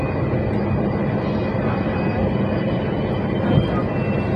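Moving passenger train heard from on board: a steady rumble of the running train, with a faint high whine running through it.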